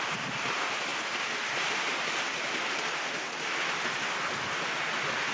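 Torrential rain pouring down onto wet concrete paving, a steady even hiss.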